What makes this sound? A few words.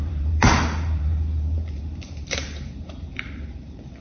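egg cracking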